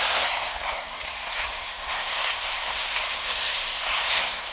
Lithuania, Utena, underwater spring (hydrophone)
heres underwater spring, which just fountain in the small river, bubbling sands from the bottom